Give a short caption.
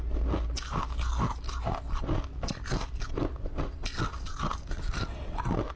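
Crushed ice flakes being bitten and chewed, a rapid, unbroken run of sharp crunches.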